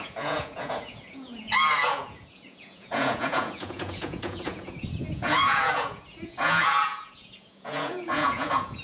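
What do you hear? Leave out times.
A flock of domestic geese honking over and over, many loud calls overlapping at irregular intervals.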